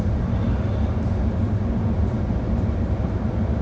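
Steady low rumble of a glass furnace burning, an even noise with no rhythm or breaks.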